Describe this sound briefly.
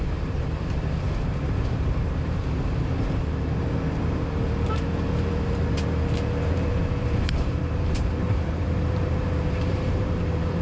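Toyota Veloz 1.5 manual's four-cylinder engine running steadily under way, heard inside the cabin together with tyre noise on a wet road.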